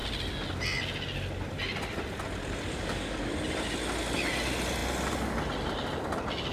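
Low, steady rumble of a bus engine, swelling in the middle. A few short, high bird calls cut through it.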